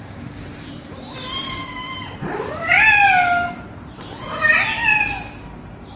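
Domestic cats meowing: a softer high meow about a second in, then two louder meows that rise and fall in pitch around two and a half and four and a half seconds in, the first of these the loudest. A faint steady low hum runs underneath.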